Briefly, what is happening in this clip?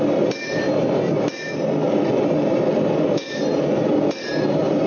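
Hand hammer blows on red-hot axle steel on an anvil, forging a hammer head.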